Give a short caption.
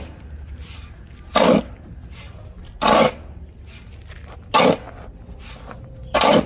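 Steel spade blade scraping and cutting into a heap of earth on hard ground, turning it over stroke after stroke.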